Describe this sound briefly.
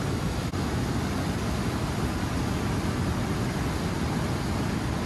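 Turbulent water rushing in the outflow below a river dam.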